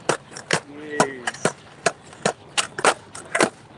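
Skateboard clacking during freestyle footwork tricks: a quick series of about ten sharp knocks, two to three a second, as the board's tail, nose and wheels hit the ground.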